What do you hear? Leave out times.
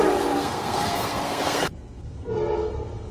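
Amtrak GE Genesis diesel locomotive's multi-chime air horn blowing a series of short and long blasts, the crossing warning, as the passenger train passes. The chord drops in pitch as the locomotive goes by, over the low rumble and wheel clatter of the train.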